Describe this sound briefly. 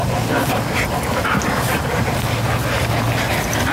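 Two young dogs play-wrestling, breathing hard and panting, with faint scuffling and soft mouthing sounds.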